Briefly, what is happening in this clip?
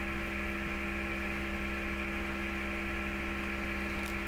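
Steady low electrical hum with a few fixed tones above it, under faint chewing of a soft marshmallow.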